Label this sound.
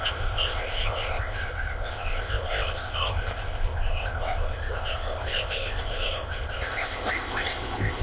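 goose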